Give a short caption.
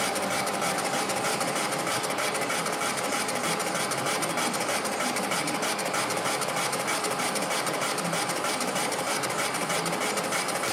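Klopp FWUE8 milling machine running, its Vertex boring head turning the boring bar inside the cylinder bore of a Piaggio scooter engine case as it bores it out. A steady, even machine hum, unchanged throughout.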